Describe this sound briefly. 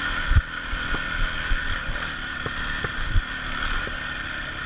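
Yamaha dirt bike engine running over a rocky trail, with knocks and clatter from the bike bouncing over rocks.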